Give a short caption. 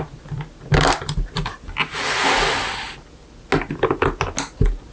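LEGO plastic bricks and parts being handled, pressed and snapped together, making many irregular sharp clicks and rattles.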